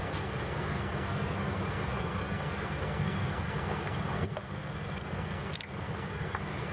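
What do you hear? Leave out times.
Water sloshing and dripping as hands scoop a small koi out of a plastic viewing bowl and hold it up dripping, over a steady background hiss and hum.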